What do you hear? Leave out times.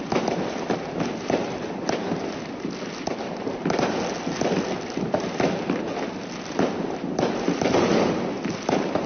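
Many fireworks and firecrackers going off at once.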